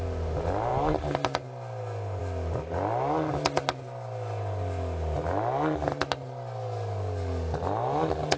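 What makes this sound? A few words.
car exhaust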